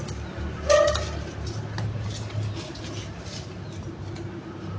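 A short animal call about a second in, over light clicks and rustles of cut branches being handled.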